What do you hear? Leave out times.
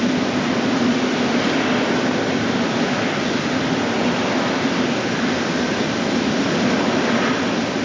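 Airliner jet engines at an airport, a steady rushing hum of aircraft taxiing.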